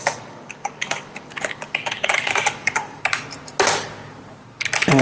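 Typing on a computer keyboard: a run of irregular key clicks, with one louder click almost four seconds in. A voice begins just before the end.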